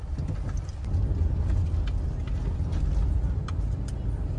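Steady low rumble inside the cabin of a moving car: engine and tyre noise on the road.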